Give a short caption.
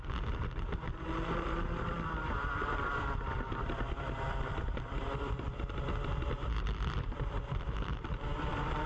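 Onboard sound of a Club100 racing kart's two-stroke engine at race speed, its pitch rising and falling again and again as it accelerates out of corners and drops back for braking.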